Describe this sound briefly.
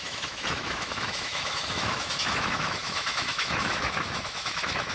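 Passenger express train running at speed, heard from onboard: a steady rumble of wheels on the rails with constant rattling and clatter.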